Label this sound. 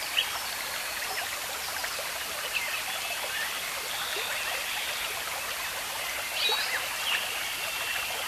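stream and birds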